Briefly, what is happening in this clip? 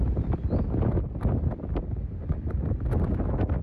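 Wind buffeting the microphone over the road noise of a moving vehicle.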